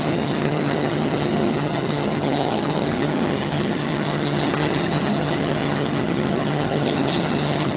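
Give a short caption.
New York City subway G train running at speed through an underground tunnel, heard from inside the car: a steady, loud rumble of wheels on rail.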